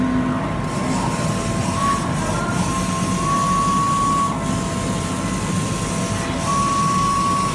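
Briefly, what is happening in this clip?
Laser cutter running.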